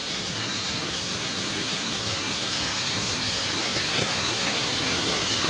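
Mountain creek rushing and splashing over rocks, a steady roar of water.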